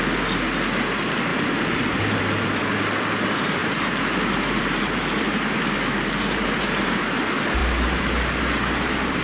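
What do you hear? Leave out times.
Steady rush of river water, with splashing and light clattering as a cooking pan is rinsed by hand at the water's edge.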